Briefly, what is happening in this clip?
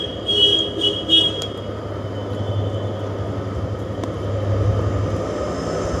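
A steady low rumble of a running motor.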